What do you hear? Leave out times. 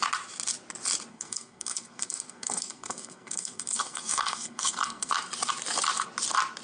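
A plastic spoon stirring and scraping granulated sugar around a cup, a gritty crunching in quick, irregular strokes, as the sugar is mixed with highlighter ink to dye it.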